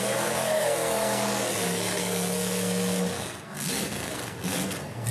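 Demolition derby car engines revving hard, several running at once at a high, fairly steady pitch. They ease off just before three and a half seconds in, leaving a rougher, uneven engine noise.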